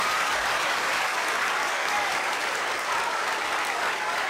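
A large audience of middle-school students applauding in a dense, loud mass of clapping. It cuts off abruptly near the end.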